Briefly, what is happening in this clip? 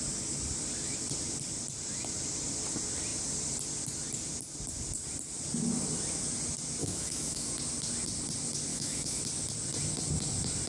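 Tent peg being struck with a stone in place of a hammer and driven into hard ground.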